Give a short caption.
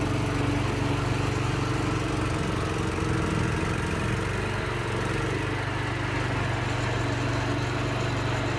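Wheel Horse 520-H garden tractor's single-cylinder Kohler Magnum 12 engine running steadily while it drives a single-stage snowthrower, with the hiss of snow being thrown from the chute.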